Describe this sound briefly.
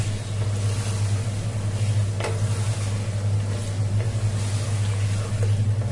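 Raw chicken pieces being stirred with a spatula in a pot of hot oil and spice paste: sizzling with occasional spatula scrapes against the pot, over a steady low hum.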